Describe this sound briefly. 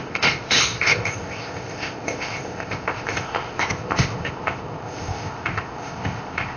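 Hydraulic floor jack under a car being worked by its handle: scattered light metallic clicks and knocks.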